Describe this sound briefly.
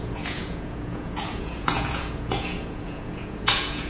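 Someone chewing crunchy fried food, most likely chicken nuggets.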